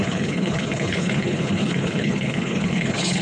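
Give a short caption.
Small motorcycle engine running steadily with an even low pulsing, heard from the rider's seat.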